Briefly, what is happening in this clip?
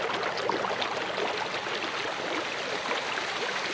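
Small rocky creek splashing and gurgling over stones, growing steadily louder as it nears a little cascade.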